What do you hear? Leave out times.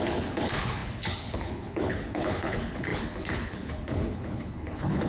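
Hand-held plastic squeegee being pushed over vinyl on a sign board.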